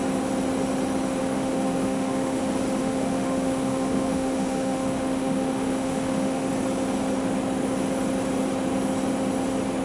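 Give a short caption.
Yanmar 4TNV98CT four-cylinder diesel engine idling steadily, its pitch constant with no revving.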